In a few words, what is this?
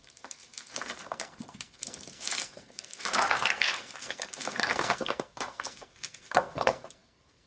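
rustling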